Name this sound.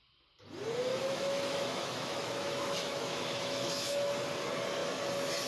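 electric motor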